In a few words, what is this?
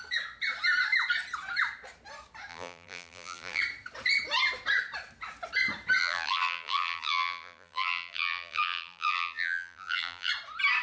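puppy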